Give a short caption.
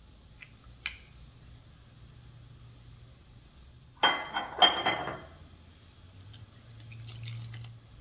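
Kitchen handling sounds as dry ingredients go into a ceramic mixing bowl of flour from small glass cups.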